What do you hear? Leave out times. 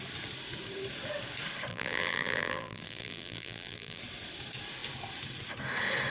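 A person blowing steadily on freshly inked fly-tying dubbing to dry the marker ink.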